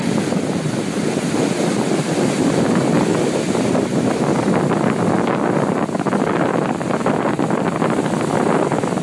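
Ocean surf breaking and washing up a beach, with wind buffeting the microphone.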